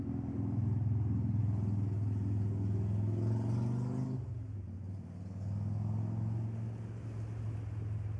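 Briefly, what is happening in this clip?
A motor vehicle's engine runs steadily.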